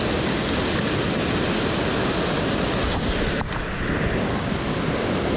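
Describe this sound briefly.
Whitewater river rapids rushing steadily over boulders close by.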